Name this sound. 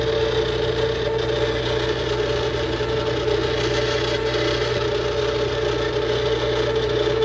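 stand mixer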